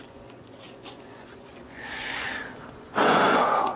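A man's breathing in a pause between words: a faint breath about two seconds in, then a louder, short intake of breath near the end, just before he speaks again.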